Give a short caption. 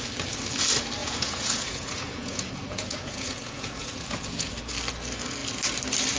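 Handling noise: a plastic sheet rustling and crinkling, with scattered clicks and taps of plastic laptop parts as a screen panel is fitted into its lid.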